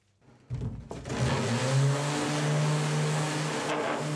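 Electric sander switched on, its motor spinning up to a steady high hum over the hiss of the pad sanding the inside of a wooden canoe hull. The sound cuts off abruptly near the end.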